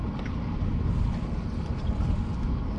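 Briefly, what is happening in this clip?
Wind buffeting the microphone in a steady low rumble, with faint water noise around a small boat and a few light clicks.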